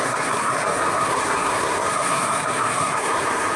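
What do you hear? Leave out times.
Heavy truck's diesel engine running steadily at low speed.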